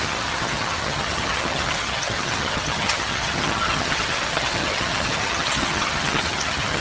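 Low, steady hiss of water, with a few faint scattered ticks.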